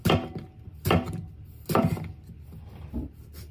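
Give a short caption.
Chef's knife slicing a cucumber into rounds on a wooden cutting board.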